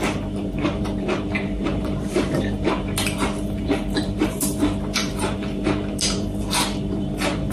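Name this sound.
chewing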